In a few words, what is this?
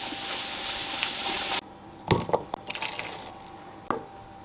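frying pan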